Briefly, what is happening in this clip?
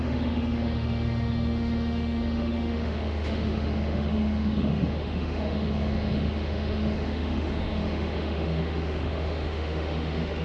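Steady machinery drone: a low hum with a few held tones under an even hiss, without letting up.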